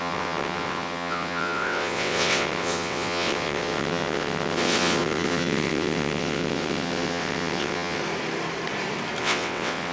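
Steady hum of a running engine or motor, swelling a little about three and a half to five and a half seconds in, with a few short rustles and clicks over it.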